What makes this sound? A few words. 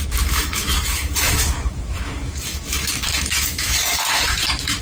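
aluminium foil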